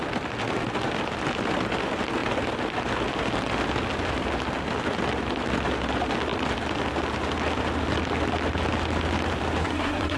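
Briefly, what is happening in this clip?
Heavy rain falling on a car window: a dense, steady patter of individual drop hits.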